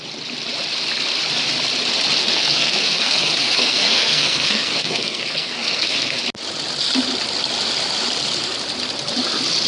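Steady rushing hiss of sea water along the hull of a moving fishing boat. It fades in at the start and drops out for an instant about two-thirds of the way through.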